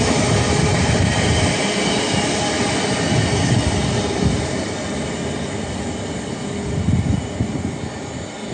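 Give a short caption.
A train passing along the main line: steady running noise of wheels on rail with steady tones and repeated low thuds.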